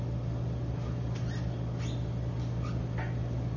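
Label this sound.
marker pen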